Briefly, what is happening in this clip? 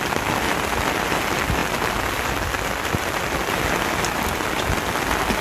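Steady rain falling on garden leaves, grass and ground: an even hiss of many droplets striking wet foliage.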